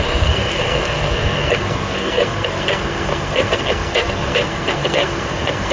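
Homemade Tesla-coil driver and resonator setup running under load: a faint steady high-pitched whine with scattered irregular clicks and crackles.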